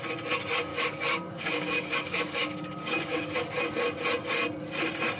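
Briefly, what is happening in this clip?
Cloth-wrapped pad pressed against a large log spinning on a wood lathe: a rasping rub that pulses rapidly, over a steady hum.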